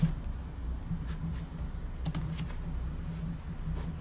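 A few faint, short clicks from working a computer, one pair and a quick cluster among them, over a steady low hum.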